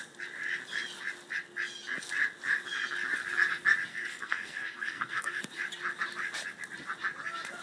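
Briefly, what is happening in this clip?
Garden poultry calling continuously: a dense run of rapid, harsh repeated calls.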